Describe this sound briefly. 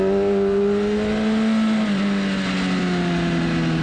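Sportbike engine under load.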